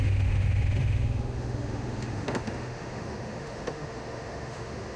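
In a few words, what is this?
motor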